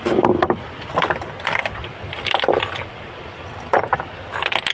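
Rounded river stones knocking and clattering against each other as they are turned over by hand, in several short bursts of clacks.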